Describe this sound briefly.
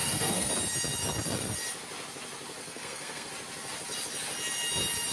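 Sawmill band saw running steadily.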